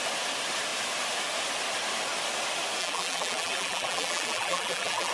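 Steady rushing noise of the Tirta Buana waterfall, water pouring down onto rock and its plunge pool. It cuts off abruptly just before the end.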